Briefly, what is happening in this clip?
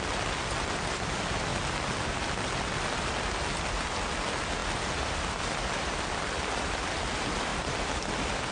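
Heavy rain falling steadily on banana leaves and palm fronds.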